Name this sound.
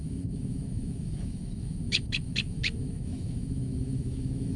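tailorbird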